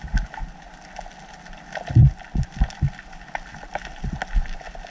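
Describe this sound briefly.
Muffled underwater sound picked up through a diving camera's housing: scattered low thuds and knocks.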